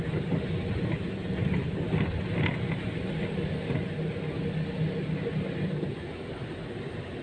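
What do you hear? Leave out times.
Town bus engine running while the bus drives, heard from inside the bus along with road rumble.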